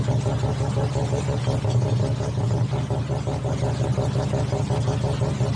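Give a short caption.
Mazda RX-7's rotary engine idling steadily, a fast, even pulsing from the exhaust with no revving.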